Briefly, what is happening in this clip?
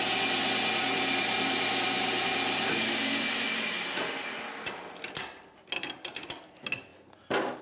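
Metal lathe running steadily with a center drill spotting the steel workpiece.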